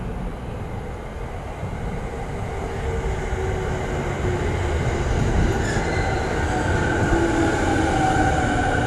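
JR East E217-series electric commuter train pulling into a station: wheels rumbling on the rails, growing louder as it nears. From about the middle on, the electric traction motors whine, falling in pitch as the train brakes.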